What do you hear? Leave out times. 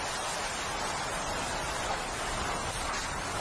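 Hurricane wind and heavy rain: a loud, steady rushing noise with no breaks.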